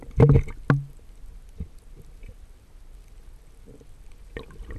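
Water sloshing and gurgling, with short splashy bursts in the first second and again around five seconds in.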